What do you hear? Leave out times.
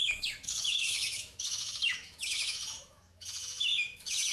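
Budgerigars chirping.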